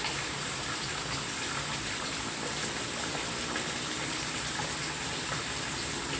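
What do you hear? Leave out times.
Steady rushing of running water, even and unbroken.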